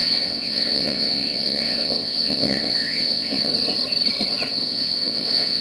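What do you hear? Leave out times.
Crickets chirping in a faint, steady, high-pitched trill that never lets up.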